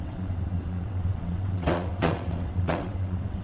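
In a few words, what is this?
ladle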